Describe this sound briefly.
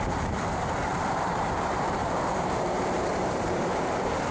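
Steady road and wind noise from a car driving at highway speed, with tyres rumbling and rushing.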